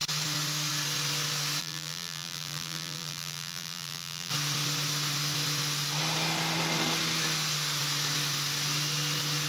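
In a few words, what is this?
belt grinder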